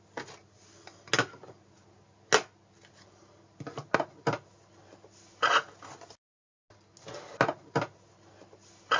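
Round plastic watercolour palettes and a spiral sketchbook set down one by one on a wooden tabletop: a series of about a dozen sharp clacks and taps, over a steady low hum.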